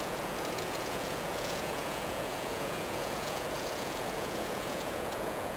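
Steady, even background noise of a busy exhibition hall, with no single sound standing out.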